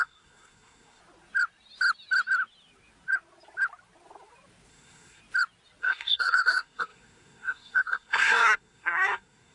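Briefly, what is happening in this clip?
Northern pintail ducks calling: bursts of short, repeated whistle-like notes, broken now and then by louder, harsher calls that fall in pitch.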